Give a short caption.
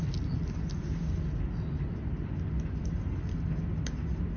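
Scattered faint clicks of small metal tools handling a Seiko 6139 watch during disassembly, over a steady low hum of amplified background noise.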